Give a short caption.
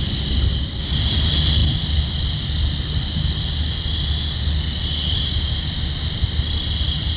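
Steady night chorus of crickets: a continuous high trill with a fainter pulsing trill just below it, over a low rumble.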